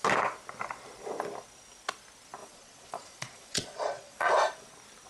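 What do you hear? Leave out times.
Rigid plastic card top loaders clicking and rustling as they are handled and swapped from one to the next.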